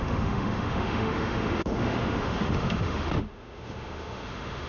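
A car door is shut with a single loud thud about three seconds in, after a stretch of handling and rustling. Under it, the Audi TT's 2.0-litre turbocharged four-cylinder idles steadily.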